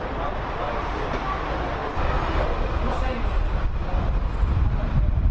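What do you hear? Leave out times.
Street ambience: indistinct voices of people talking close by over traffic noise.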